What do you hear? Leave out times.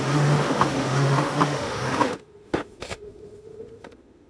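Damp fishing groundbait being mixed in a bucket.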